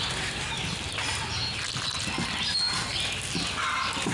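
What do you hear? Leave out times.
Hands squishing and pressing flour, egg and liquid into a sticky batter in a stainless steel bowl, with soft scattered clicks.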